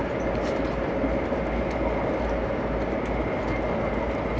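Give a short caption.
Interior running noise of a VIA Rail LRC passenger coach at speed. A steady rumble of wheels on track carries a constant hum, with a few faint, irregular ticks.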